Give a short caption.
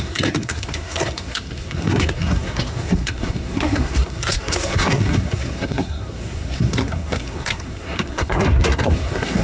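Irregular knocks, clicks and rattles inside a moving car over a low rumble.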